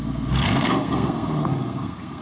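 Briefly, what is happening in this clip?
A 2001 Mustang GT's 4.6-litre V8, with a newly fitted cold air intake, idles and is revved in three short throttle blips.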